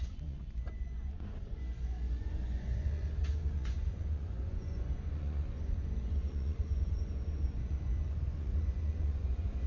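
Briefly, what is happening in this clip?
Car driving, heard from inside the cabin: a steady low engine and road rumble, with a faint high beep repeating in short on-off dashes.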